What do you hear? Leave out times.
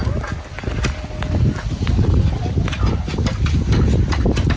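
Footsteps walking across a packed-earth and concrete yard.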